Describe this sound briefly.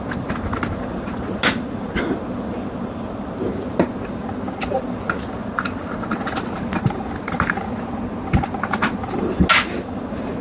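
Scattered small clicks and taps of screws, a threadlocker bottle and a hex key being handled against the metal housing of a 3D-printer module.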